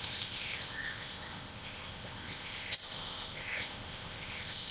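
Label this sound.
bird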